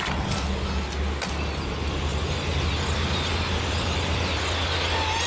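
Outdoor ambience: a steady low rumble, two sharp clicks in the first second and a half, and a few faint bird chirps near the end.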